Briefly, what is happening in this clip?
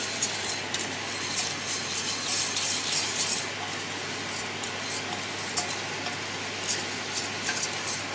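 Coffee beans rattling and clicking as they are stirred in a pan, the rattle coming in spells, over a steady low hum.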